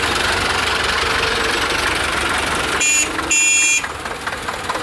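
Tractor engines running steadily as a column of tractors drives past. About three seconds in, two short high-pitched horn beeps sound one after the other.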